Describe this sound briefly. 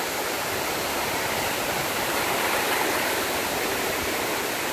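Ocean surf breaking and washing up a sandy beach.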